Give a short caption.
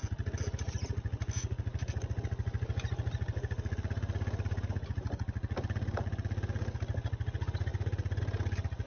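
A small vehicle engine running steadily at low speed while towing a loaded Gorilla Cart over rough ground. Scattered clicks and knocks come from the cart and its load of quarry stone jolting.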